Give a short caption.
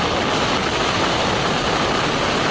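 Stearman biplane's radial engine and propeller droning steadily in flight.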